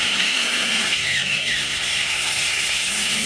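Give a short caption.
Onboard sound of a Birel kart's Aixro 50 rotary engine at racing speed, its pitch rising and falling over and over as the driver accelerates out of corners and lifts for the next.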